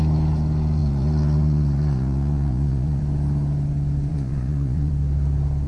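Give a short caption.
A steady, low engine drone made of several held tones that slowly fades.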